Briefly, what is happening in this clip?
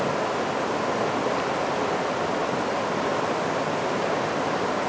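River rapids rushing over rock: a steady, dense wash of whitewater.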